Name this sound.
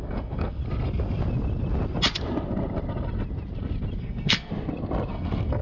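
shotgun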